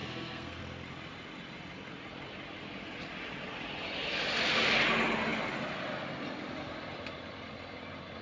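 Road traffic passing close by: a vehicle's tyre and engine noise fades away at the start, and another swells up and passes about four and a half to five and a half seconds in, over a steady low engine drone.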